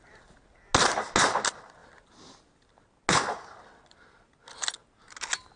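Shotgun shots at flushing ducks: two blasts in quick succession about a second in and a third about two seconds later, each with a brief echoing tail. Two shorter sharp cracks follow near the end.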